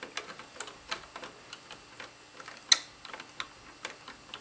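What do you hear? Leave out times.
Irregular small metal clicks and scrapes of a screwdriver driving the mounting screws of a 120 mm fan into the metal rear panel of a computer case.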